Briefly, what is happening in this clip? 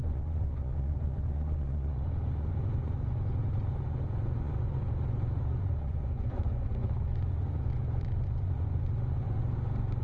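Off-road vehicle driving slowly along a bumpy dirt trail: a steady low engine and drivetrain rumble, with a few knocks and rattles from the rough ground.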